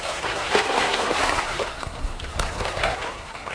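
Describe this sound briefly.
Water splashing and running.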